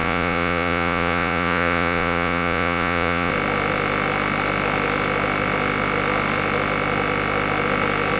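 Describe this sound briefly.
Steady, unchanging hum with several constant high-pitched whining tones, the kind of sound running aquarium equipment makes.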